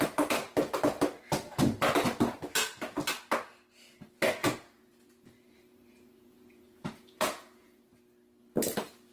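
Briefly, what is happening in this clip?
A drum set played by a child: fast runs of hits in bursts with short pauses between.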